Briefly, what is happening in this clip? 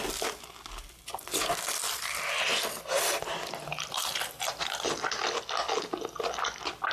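Close-miked chewing of a mouthful of spicy stir-fried instant noodles: a dense run of wet clicks and smacks.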